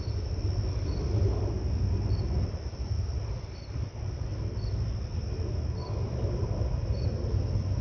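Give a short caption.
Insects calling.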